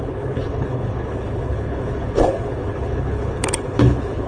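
Knives being handled and set down on a surface: one sharp knock about halfway, then light double clicks and a second knock near the end, over a steady low hum.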